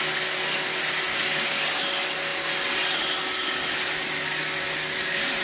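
iRobot Roomba 761 robot vacuum running across a hardwood floor: a steady hiss from its vacuum motor and brushes, with a faint hum underneath.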